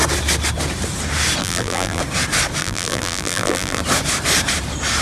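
Microfibre towel rubbing back and forth over a rubber car door seal, working in a rubber treatment: a quick, rhythmic scrubbing of several strokes a second.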